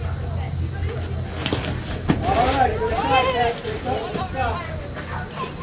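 Voices calling out across an outdoor baseball field, loudest for a couple of seconds near the middle, over a steady low hum. One sharp crack comes about two seconds in.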